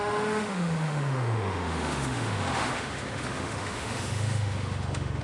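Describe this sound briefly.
1999 Mitsubishi Mirage's 1.5-litre four-cylinder exhaust through an N1-style stainless muffler with a 4-inch tip, accelerating away with the exhaust note rising in pitch.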